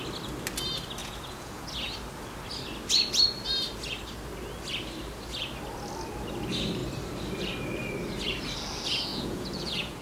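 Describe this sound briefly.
Small garden songbirds chirping with short, high calls.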